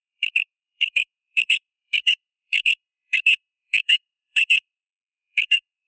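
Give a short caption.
Common quail calling.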